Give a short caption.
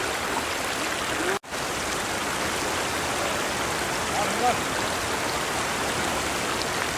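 Steady rush of floodwater from an overflowing village tank pouring over a low bank and through fishing nets, with brief dropouts at edits.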